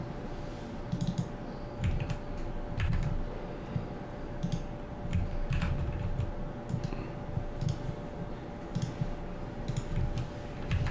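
Computer keyboard keys and mouse buttons clicking, scattered and irregular, as a token is copied and pasted into a request and the request is sent.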